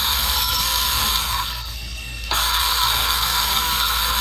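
Small brushed DC motor from a 2007 BMW M6 (S85) throttle actuator free-running on 12 volts with a steady, fairly quiet whir. The whir dips briefly about two seconds in, then runs on. The owner suspects this motor of causing the actuator to fault when battery voltage is low.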